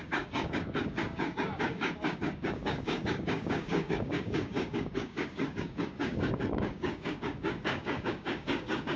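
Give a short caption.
South African Class 15F steam locomotive working hard up a grade, its exhaust beating in a fast, even rhythm, heard from a coach behind it along with the coach's wheels running on the rails.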